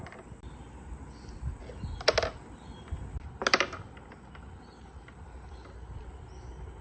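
Mini pool balls clacking against one another as a cat's paw knocks into the rack: two quick clusters of clicks about a second and a half apart.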